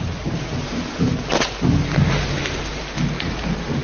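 Soft thumps and knocks from a phone camera being handled, with one sharp click about one and a half seconds in.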